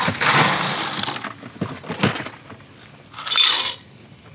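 Ice cubes scooped from a cooler and rattling into a cup: a long rattle about half a second in, a single knock, then a shorter rattle.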